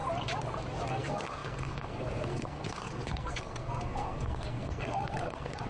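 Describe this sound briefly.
Sharp, irregularly spaced pops of pickleball paddles hitting a hard plastic ball, during a singles rally, with more hits from neighbouring courts, over background chatter.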